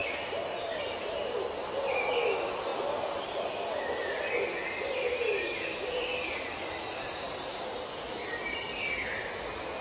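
Forest ambience of wild animal calls: repeated low calls that bend and fall in pitch, with higher bird calls above them and a steady hiss. The low calls die away about six seconds in.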